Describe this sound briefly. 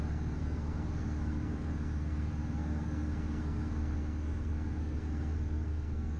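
Engine and propeller of a Piper PA-28-161 Warrior, a four-cylinder Lycoming, running steadily in level flight. It is heard as a constant low drone from inside the cabin.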